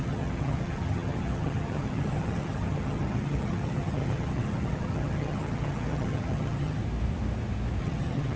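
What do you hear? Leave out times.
Steady outdoor city din: an even, loud rumble with hiss over it.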